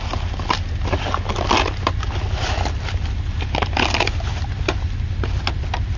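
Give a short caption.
Rustling, crackling and scattered sharp clicks of a snake trap and its netting being handled and shifted, over a steady low rumble.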